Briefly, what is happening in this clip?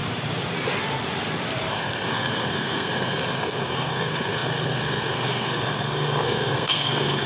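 Steady high-pitched insect drone.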